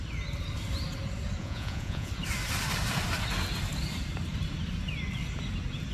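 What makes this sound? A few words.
animal call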